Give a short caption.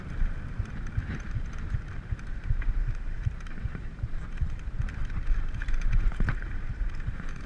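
Mountain bike rolling over a bumpy dirt singletrack.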